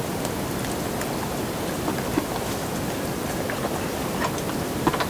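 Chickens pecking grain mash off a board: scattered light clicks and taps of beaks, with a quick cluster of taps near the end, over a steady low hiss.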